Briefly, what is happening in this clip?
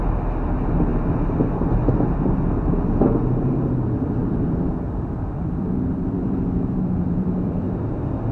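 Car interior noise: the steady low rumble of an engine and tyres while cruising, with the engine note rising and falling now and then.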